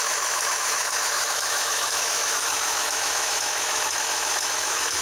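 2002 Chevrolet Trailblazer's 4.2-litre inline-six (Vortec 4200) idling steadily.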